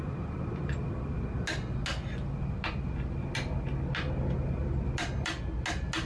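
Torque wrench clicking as it is worked on the foot peg bracket bolts, set to 26 foot-pounds. About a dozen sharp metal clicks come at uneven intervals, starting about half a second in, over a faint low steady hum.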